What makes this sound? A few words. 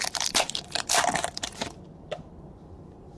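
card pack wrapper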